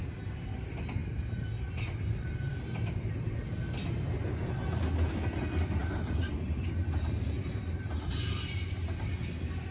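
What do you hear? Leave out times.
BNSF double-stack intermodal freight cars rolling past close by: a steady heavy rumble of steel wheels on rail with clickety-clack from the wheels over the rail joints and occasional faint high wheel squeal.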